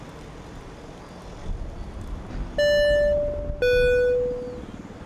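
Two loud beeps: a short higher one about two and a half seconds in, then a lower, longer one a second later that fades out, over a low rumble.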